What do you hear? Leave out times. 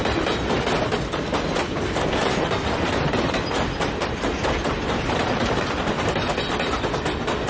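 Passenger railroad cars rolling past close by, their steel wheels clattering over the rails in a rapid, irregular stream of clicks.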